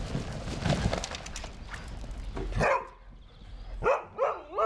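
Dogs playing: a stretch of noisy rustling, then a dog barks once about three seconds in and three times in quick succession near the end, each bark bending up and down in pitch.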